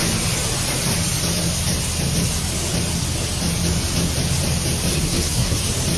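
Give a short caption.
Hammer mill crushing aluminum cans, running steadily: a low hum under a constant rushing noise of shredded can pieces pouring off the discharge conveyor onto a pile.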